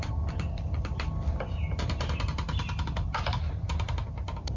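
Rebound damping adjuster on a Yamaha WR250R front fork being turned from its hardest setting toward softest, giving quick runs of small detent clicks, several a second. The clicks are counted to set the damping. A low steady rumble sits underneath.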